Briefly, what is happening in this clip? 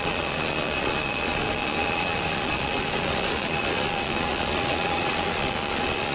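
Steady, loud jet turbine noise on an airport apron: an even roar with several steady, high-pitched whining tones, unchanging throughout.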